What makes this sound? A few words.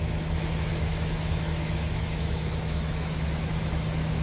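truck engine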